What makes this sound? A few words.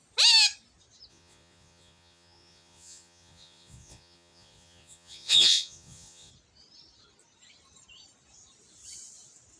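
parakeet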